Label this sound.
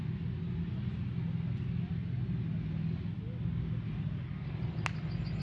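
armoured vehicle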